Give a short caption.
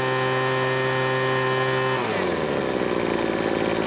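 Craftsman B2200 leaf blower's two-stroke engine, freshly fitted with a new carburetor, starting after a few short bursts, revving up and running at a steady high speed while the carburetor is adjusted, its pitch wavering slightly as the screw is turned.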